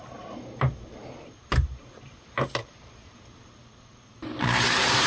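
Three light knocks as a small part is handled, then an electric drill starts suddenly and runs steadily, boring into a cured JB Weld epoxy piston slug.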